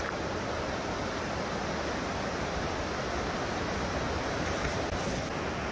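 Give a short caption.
Steady rush of running water, an even loud noise with no breaks.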